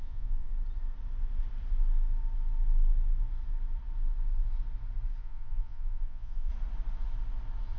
Zarasai, Lithuania, atmosphere
Central place of provincial town. Two omnis and geophone cathcing lows...
Utenos apskritis, Lietuva, 29 February 2020, 14:50